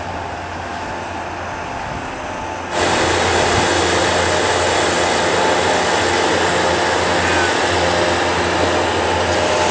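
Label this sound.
skiing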